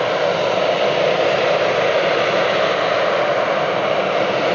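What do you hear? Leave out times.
Sea Harrier's Rolls-Royce Pegasus vectored-thrust turbofan running at high power as the jet hovers, a loud, steady jet noise with a strong mid-pitched rumble.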